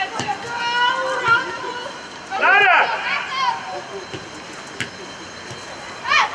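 Several shouted calls from players and coaches across a football pitch, one held call early on, the loudest shout about two seconds in and another near the end, over a low steady outdoor background.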